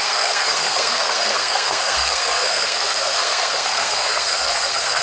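Shallow brook trickling and rippling over leaves, twigs and stones: a steady babbling of running water. A thin, steady high tone sits above it.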